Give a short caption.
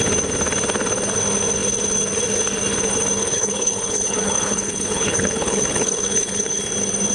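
Light turbine helicopter flying low and coming in to land.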